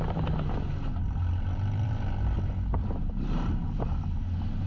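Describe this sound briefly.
Several demolition derby van engines revving hard at once, their pitch climbing and dropping again and again over a steady low rumble.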